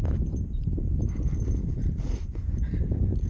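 Wind buffeting the microphone in a steady low rumble, with scattered faint clicks and knocks.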